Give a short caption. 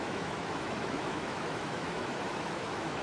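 Mountain stream rushing over rocks, a steady rush of water that shifts in loudness and tone several times at cuts between clips.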